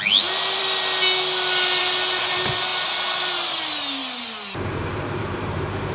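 Power drill spinning up with a rising whine, running steadily while the bit bores a small hole through a wooden board, then winding down with a falling pitch about three and a half seconds in. After that, a quieter steady hum.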